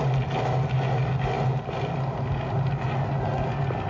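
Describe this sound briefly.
Metal offset spatula scraping and smoothing soft cream cheese icing on a cake while a plastic cake turntable is turned by hand, over a steady low hum.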